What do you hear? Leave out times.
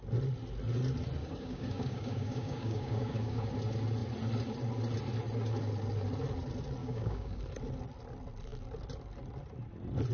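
Riding noise from a custom 52-volt, 1800-watt electric mini scrambler on the move.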